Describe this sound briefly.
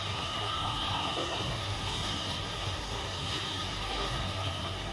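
Ice hockey game ambience in an indoor rink.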